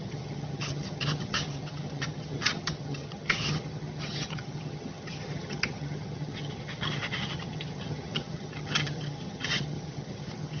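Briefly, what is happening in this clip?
Small scissors snipping and scraping through a leathery ball python eggshell: a run of soft, irregular clicks and scratches, a few sharper snips among them, over a steady low hum.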